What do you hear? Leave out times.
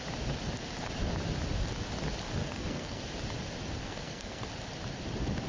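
Heavy hurricane rain and gusting wind: a steady hiss of rain over an uneven low rumble of gusts.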